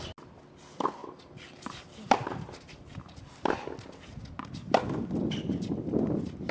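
Tennis balls struck by rackets in a practice rally: a sharp pop a little over once a second, with softer ball bounces between.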